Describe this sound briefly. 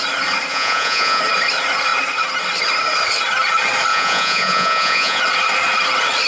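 CNC mill's end mill facing an aluminium block.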